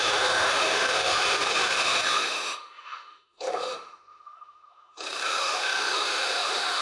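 A carbide-tipped chisel cutting a spinning silver birch bowl blank on a wood lathe, making a steady scraping hiss. The cut breaks off about two and a half seconds in, with one brief touch of the tool in the gap, and resumes about two seconds later before breaking off briefly near the end.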